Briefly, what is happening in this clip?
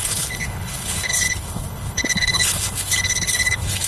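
Metal detector giving a steady high-pitched target tone in five on-off stretches.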